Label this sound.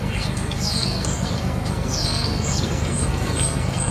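birds, train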